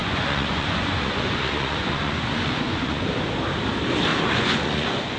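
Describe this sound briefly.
Military aircraft flying past at an airshow.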